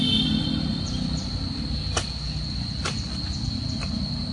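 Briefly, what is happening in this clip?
A steady, high-pitched insect drone, one unchanging tone, over a louder low rumble of background noise.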